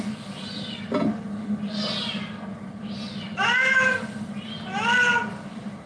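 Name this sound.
cat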